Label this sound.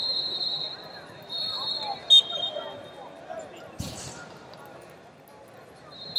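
whistle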